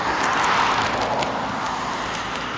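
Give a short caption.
Two cars passing on a road, their tyre and engine noise swelling and fading.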